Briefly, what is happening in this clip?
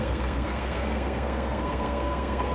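Diesel locomotive running with a deep engine rumble and a steady whine.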